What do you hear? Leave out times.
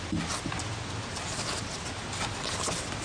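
Pages of a hardcover picture book being handled and turned: soft paper rustles and light taps.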